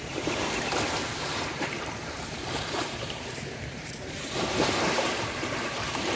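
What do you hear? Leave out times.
Seaside ambience of surf washing, with wind buffeting the microphone.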